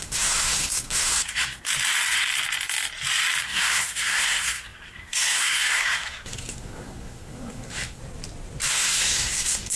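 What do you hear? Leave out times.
Dried chickpeas swished and raked by hand across a metal tray, a dry rattling rustle in repeated strokes as they are sorted.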